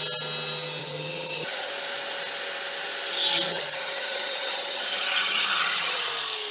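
Angle grinder with a cutoff wheel cutting through a thick stainless steel mixing bowl: a steady high whine over a grinding hiss. About five and a half seconds in, the whine falls in pitch as the motor winds down.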